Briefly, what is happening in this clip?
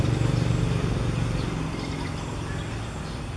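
Outdoor ambience.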